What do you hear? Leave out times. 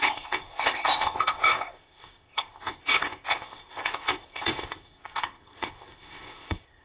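Steel T-post puller being worked on a star picket: irregular metallic clanks, clicks and scraping as the lever handle is pumped and the steel post is drawn up out of the ground, with a few sharp loud clanks.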